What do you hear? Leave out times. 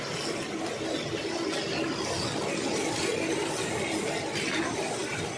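Chicken pieces sizzling steadily in hot oil in an aluminium karahi as they are half-fried. A metal spoon clinks and scrapes against the pan a few times while the chicken is stirred.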